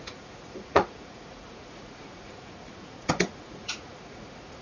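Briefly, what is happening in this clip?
A handful of separate sharp clicks and taps as a metal watch case is handled and clamped into a watch case holder, the case knocking against the holder's metal pins and jaws.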